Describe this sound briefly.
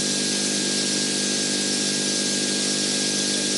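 Steady electrical hum and hiss from a live wildlife camera's audio feed, with a constant faint high whine.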